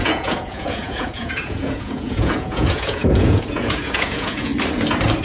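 Canaries moving about in a wire cage: faint scattered clicks and patter of small feet and beaks on perches, wire and dishes, with one louder thump about three seconds in.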